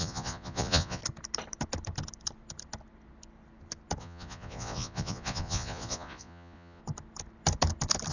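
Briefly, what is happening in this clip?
Rapid typing on a laptop keyboard: loud runs of clicking keystrokes broken by brief pauses.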